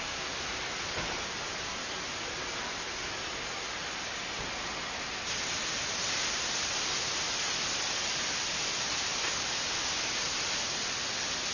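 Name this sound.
steam locomotive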